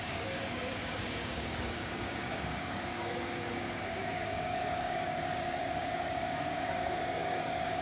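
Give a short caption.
Steady machinery noise of a cast stretch film extrusion line running.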